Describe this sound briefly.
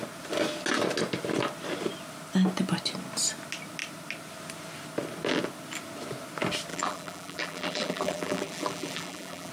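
Long fingernails tapping and scratching on a clear plastic cosmetic bag and its plastic handle, in quick, irregular clicks.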